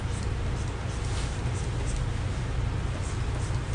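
Stylus strokes on a Wacom pen tablet: short, soft, irregular scratches of the pen nib on the tablet surface as a figure is sketched, over a steady low hum.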